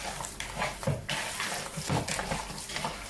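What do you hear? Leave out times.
Hands kneading a raw minced-meat meatloaf mixture in a plastic bowl: irregular wet squelches and soft knocks against the bowl.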